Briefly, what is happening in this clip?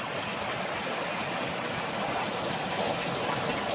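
Muddy floodwater gushing out of a large drainage pipe and splashing into a flooded ditch: a loud, steady rushing.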